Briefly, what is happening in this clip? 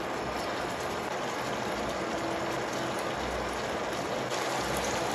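Chicken wings bubbling and sizzling in a thin sauce in an uncovered frying pan as the sauce cooks down, a steady sound throughout.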